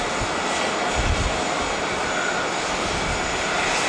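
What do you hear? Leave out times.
Japan Airlines Boeing 787 taking off.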